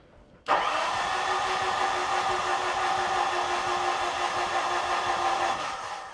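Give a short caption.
Starter motor cranking a Mitsubishi Fuso FG's 4P10 four-cylinder common-rail diesel with its injectors removed, so it spins over without compression and does not fire.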